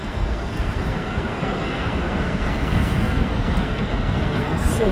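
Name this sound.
ocean surf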